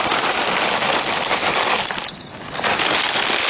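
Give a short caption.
Paper wrapping crinkling and a cardboard box rustling as things are unpacked, with a few sharp metal clicks from a metal trap being handled.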